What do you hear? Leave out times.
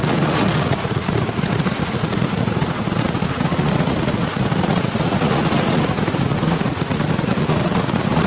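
A massed fireworks barrage: countless firecrackers and shells bursting in rapid succession, so close together that the bangs merge into one continuous, unbroken crackle.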